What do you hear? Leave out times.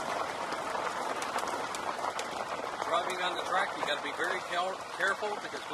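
Car tyres rolling over a loose gravel road, a steady crunching road noise.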